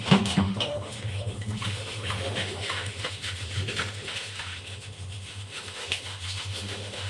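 Hands lathering and scrubbing a wet Shih Tzu's soapy coat: soft wet rubbing and squishing with scattered small splashes, and one sharper wet slap a little under half a second in.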